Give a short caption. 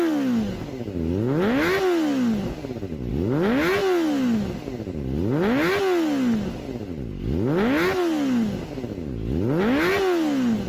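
Kawasaki ZX-25R's 250 cc inline-four revved in repeated throttle blips above 10,000 rpm through an Over Racing long cylindrical aftermarket silencer.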